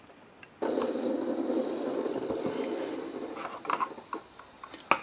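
Handling noise of a USB cable being plugged into an Arduino Nano on a breadboard and pulled across a wooden desk: a steady rustle for a couple of seconds, then several light clicks and taps, the last one the sharpest.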